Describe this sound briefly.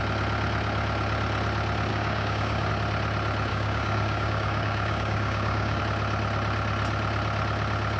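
Ford 5000 tractor engine idling steadily.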